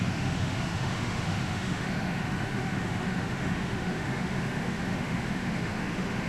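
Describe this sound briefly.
Steady rushing noise inside the cabin of a 2015 Nissan X-Trail with its four-cylinder engine running.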